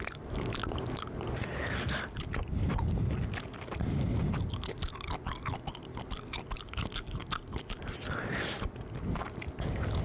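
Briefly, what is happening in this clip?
Close-miked gum chewing and wet mouth sounds: a dense, irregular run of smacks and clicks, made right against the microphone.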